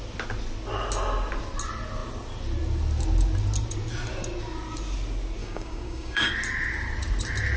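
Soft handling clicks and rustles as flour is added onto raw chicken in an aluminium pot, then a sharp metallic clink about six seconds in that rings on briefly, from a utensil knocking the pot.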